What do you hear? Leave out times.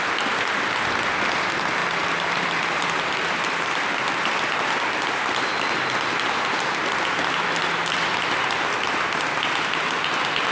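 Audience applauding.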